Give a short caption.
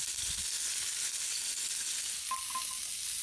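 Sliced meat sizzling and frying in a hot iron skillet, a loud, even hiss.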